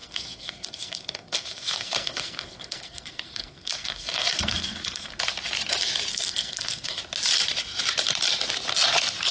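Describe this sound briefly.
Foil wrapper of a 1991 Upper Deck baseball card pack being crinkled and torn open by hand.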